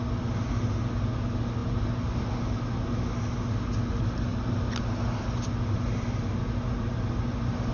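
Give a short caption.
Steady low droning hum, unbroken throughout.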